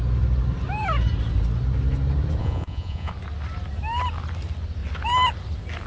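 Young monkey giving three short coo-like calls that arch or fall in pitch, the last the loudest, over a steady low rumble.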